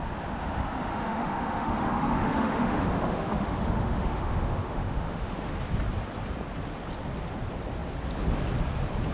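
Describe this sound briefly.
Wind buffeting the microphone over the steady wash of sea waves on a rocky shore.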